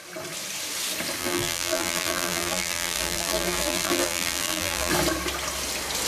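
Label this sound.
water tap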